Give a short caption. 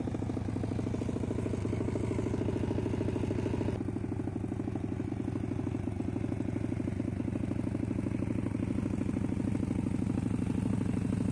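A DemonX pit bike's YX140 single-cylinder four-stroke engine, fitted with a Z40 cam, idles steadily through its aftermarket exhaust.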